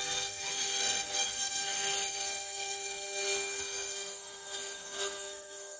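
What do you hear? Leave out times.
CNC router spindle running with a steady whine while its bit carves a block, with the rasping, rubbing noise of the cut.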